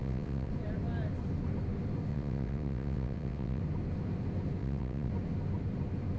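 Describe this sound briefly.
Combine harvester running steadily under load while cutting soybeans, heard from inside the cab: a constant low drone of engine and threshing machinery. Early on its unloading auger is running, emptying beans into a grain cart alongside.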